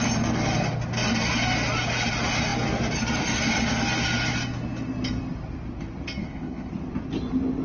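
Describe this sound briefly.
Diesel shunting locomotive running with a steady low engine drone as it slowly moves a rake of passenger coaches, with a few short knocks from wheels and couplings.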